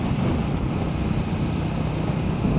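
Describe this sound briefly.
Motorcycle engine running at a steady cruise, a constant low drone mixed with rushing road and wind noise.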